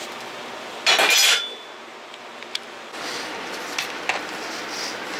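Metallic clinks and a clatter as a metal bar and screwdrivers are handled and set down on a workbench, the loudest about a second in. After that, a steady room hum with a couple of light clicks as a plastic freeskate is tipped on a concrete floor.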